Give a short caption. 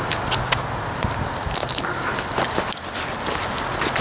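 Pliers picking and tearing at the paper and tape wrapping on a microwave oven transformer's winding to expose the wire: an irregular run of crackles, scrapes and small metal clicks.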